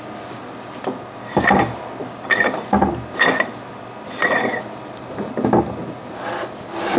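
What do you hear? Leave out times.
Steel tools and parts being handled and set down at a metalworking lathe: irregular metallic clinks and knocks, a few of them sharp, ringing clanks.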